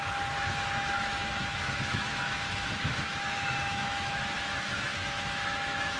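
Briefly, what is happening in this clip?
Fleischmann model trains running on the layout's track: a steady rolling rumble of wheels.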